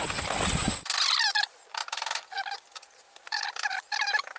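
About a second of rustling and crackling as wires are handled, then a chicken clucking in a series of short, broken calls.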